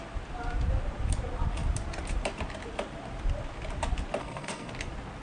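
Typing on a computer keyboard: irregular key clicks, coming thicker from about a second in, over a low steady hum.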